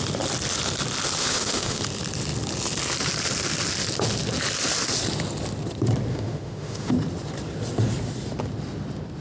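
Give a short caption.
Plastic mailer bag crinkling and tearing as it is ripped open by hand.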